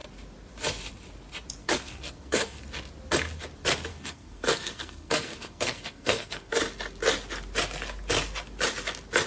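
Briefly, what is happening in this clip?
Slime being squeezed and pressed by hand: a long run of rapid crunchy crackles as a flaky, crusted blue slime is pressed in a bowl.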